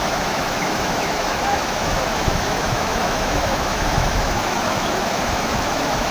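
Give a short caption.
Steady rushing of floodwater pouring over a low road embankment in a broad, churning cascade.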